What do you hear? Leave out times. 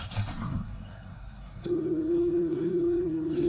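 A stationary Citadis 302 tram, most likely sounding its door-closing warning.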